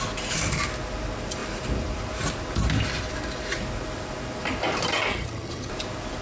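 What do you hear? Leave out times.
Two TV backlight inverter circuit boards being handled and turned over on a sheet of paper: a few short rustles and knocks.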